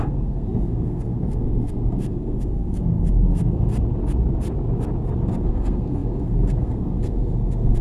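Coloured pencil scratching on paper in short, quick strokes, about three a second, as fine fur hairs are drawn.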